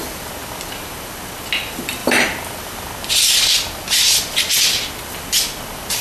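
Metal palette knives clicking and knocking as they are set down on the table, the loudest knock nearly two and a half seconds in. Then a palette knife scrapes gesso across paper in several short strokes.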